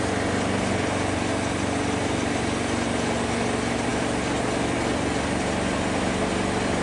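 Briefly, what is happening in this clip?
Portable bandsaw mill's small gasoline engine running steadily under load while the band blade cuts through a birch log.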